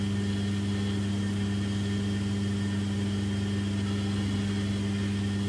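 Steady low electrical hum with a faint hiss underneath, unchanging throughout: the background noise of the recording chain.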